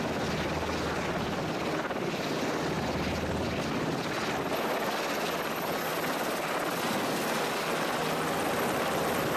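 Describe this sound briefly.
Sikorsky Seahawk helicopter running on the ground, its twin turboshaft engines and spinning rotors making a loud, steady noise.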